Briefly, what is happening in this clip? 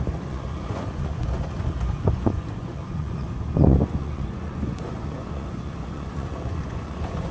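Motorcycle engine running steadily while riding, with wind noise on the microphone.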